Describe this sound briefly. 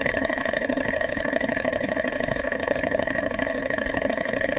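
Model thermoacoustic (lag) engine running steadily, its piston working in a glass cylinder and turning a small metal flywheel, giving an even hum of several pitches at once.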